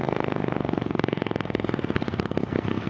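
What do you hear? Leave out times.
Go-kart powered by a 1975 Hercules W2000 single-rotor Wankel motorcycle engine, driven hard: the engine revs up and down continuously.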